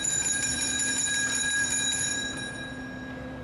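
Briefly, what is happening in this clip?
Altar bells rung in two bouts as the Blessed Sacrament is raised in blessing.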